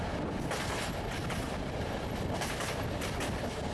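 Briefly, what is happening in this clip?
Passenger train running steadily along the line, heard from an open carriage window: a continuous rumble of wheels on rails with frequent irregular clicks over the track.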